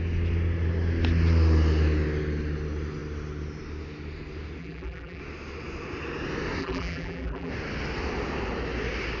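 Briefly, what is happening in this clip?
Road traffic going by on a provincial road.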